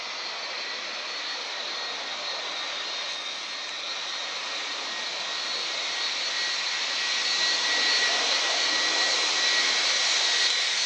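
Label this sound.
jet engine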